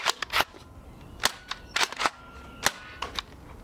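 Nerf Elite 2.0 Technician pump-action foam dart blaster being primed and fired: sharp plastic clacks and pops, a quick cluster in the first second and then several more spaced out.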